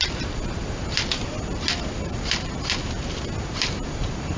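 Airsoft gunfire in a close-quarters game: about seven sharp single cracks, spaced irregularly and with no rhythm.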